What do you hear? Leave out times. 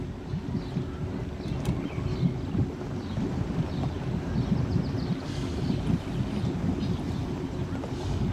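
Wind buffeting the microphone over the low, steady running of an escort motorboat's engine, with faint splashing of water.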